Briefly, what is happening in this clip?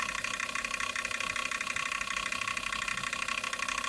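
Small electric motor and gears of a rotating display turntable running, a steady whir with a fine, rapid, even rattle.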